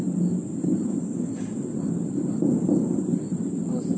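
Distant low rumble of an Ariane 5 rocket's launch, crackly and uneven, arriving from about 25 km away. A steady high-pitched trill runs over it.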